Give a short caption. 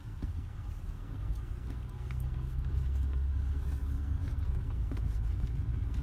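Low rumble of a vehicle driving slowly on an unpaved dirt road, heard from inside the cabin: engine and tyres on the rough surface, with a few faint ticks.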